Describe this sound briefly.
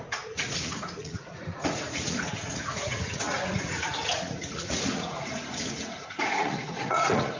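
Kitchen tap water running and splashing while ingredients are rinsed by hand in a plastic bowl at the sink, with a couple of louder splashes.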